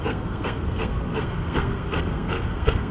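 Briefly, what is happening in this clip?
A baitcasting fishing reel being cranked.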